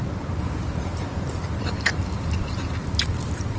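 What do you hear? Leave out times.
Close-up chewing of a mouthful of rice and seafood, with sharp clicks and scrapes of a metal spoon and fork on the plate.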